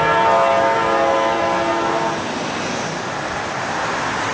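Locomotive air horn sounding a long blast of several notes at once, ending about two and a half seconds in. A steady rushing noise follows.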